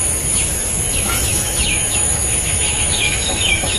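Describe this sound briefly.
Outdoor ambience of small birds chirping: many short, quick, falling chirps repeat throughout over a steady high-pitched whine and a low rumble.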